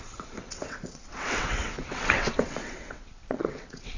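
A small dog making a few short, soft sounds close by while being petted, among scattered light rustles and taps.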